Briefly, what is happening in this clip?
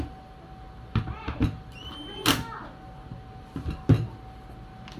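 Hollow clunks and knocks as a stripped Stihl 440 chainsaw body is turned over and set down on a wooden workbench, about six knocks.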